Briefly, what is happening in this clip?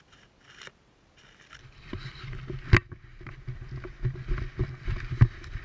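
Knocks and scraping from a camera mount on a Rottweiler's back, rubbing and bumping as the dog moves.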